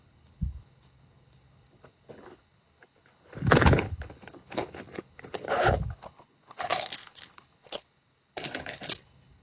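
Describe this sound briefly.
Small plastic charms clicking and clattering as they are handled and set down. There are scattered single taps.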